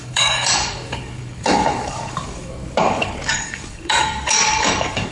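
Irregular sharp metallic clinks, about eight in all, as the clutch parts of a Peugeot 103 moped engine are fitted onto the crankshaft and metal tools knock against them.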